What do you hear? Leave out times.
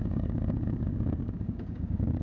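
Triumph Scrambler 1200 XC's 1200 cc parallel-twin engine, heard from the rider's seat.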